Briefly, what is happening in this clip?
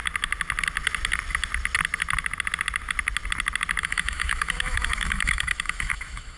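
Skis sliding and scraping over a groomed piste on a downhill run, a continuous gritty hiss with a low wind rumble on the camera microphone.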